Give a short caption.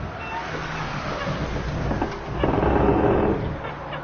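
Car driving with its engine running as a steady low rumble.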